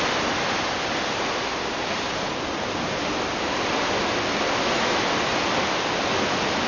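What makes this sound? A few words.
ship's bow wave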